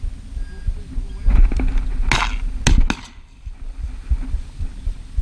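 Shotgun shots at flushed quail: a quick string of sharp reports between about a second and a half and two and a half seconds in.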